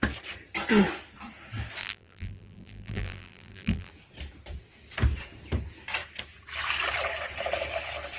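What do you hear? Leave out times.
A few light clanks and knocks as an iron karahi with ring handles is handled and set on a clay hearth.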